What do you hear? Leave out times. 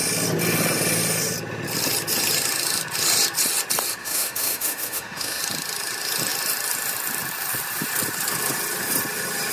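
A gouge cutting into a large wooden blank spinning on a wood lathe: a continuous rough shaving and scraping noise, broken by many brief gaps as the tool eases off, over a steady hum.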